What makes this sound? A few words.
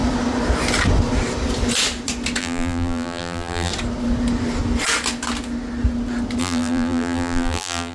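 phone drop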